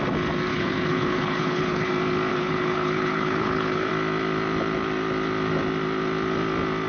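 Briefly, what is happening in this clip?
Tuk-tuk's small engine running under way, with road noise.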